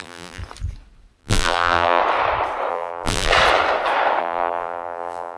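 Two shotgun shots at flying ducks, about two seconds apart, each followed by a long echo that slowly dies away.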